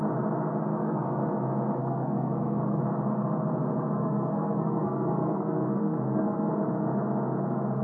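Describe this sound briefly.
A gong played in reverse: a dense, steady wash of many overlapping ringing tones, with no distinct strikes.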